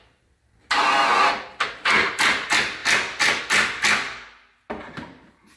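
Makita cordless driver driving a screw through the clamped cabinet face frames: a steady run of the motor, then a quick series of about ten short bursts, roughly four a second, as the screw is driven home. A brief rattle of a screw taken from its box comes just before.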